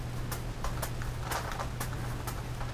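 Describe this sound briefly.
Quick, uneven clicking of a gigaminx puzzle's plastic layers being turned, mixed with the soft slaps of juggling balls caught in the hand, over a steady low hum.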